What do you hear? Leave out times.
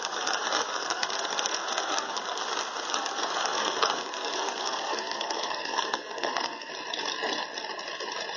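Hail falling.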